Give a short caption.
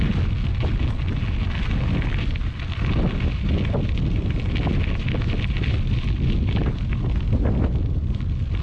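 Wind buffeting the microphone of a camera on a moving bicycle: a loud, steady rumble with a rushing hiss above it.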